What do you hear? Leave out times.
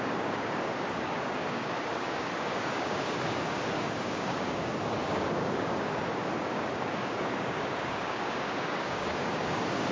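Ocean surf of small waves breaking and washing up a beach.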